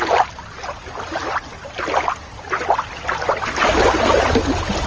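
Water lapping and splashing in irregular small strokes.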